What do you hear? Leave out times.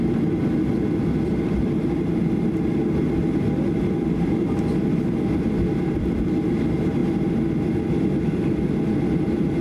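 Cabin noise of a Boeing 737-800 taxiing, heard from a seat over the wing: its CFM56-7B engines running steadily at taxi power, a low rumble with a few steady whining tones above it.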